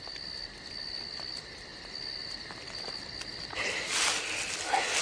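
Night-time chorus of crickets: a steady high trill over a lower steady tone. About three seconds in, rustling noise comes in over it in short bursts.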